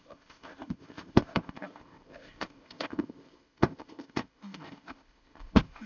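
Hands working wiring through a vehicle's plastic liftgate trim: a series of sharp plastic clicks and knocks over rustling, with some low murmured voice sounds.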